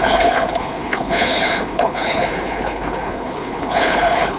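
A person breathing faintly in and out through the nose, three soft breaths, with one sharp click about two seconds in.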